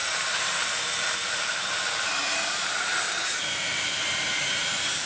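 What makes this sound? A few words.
angle grinder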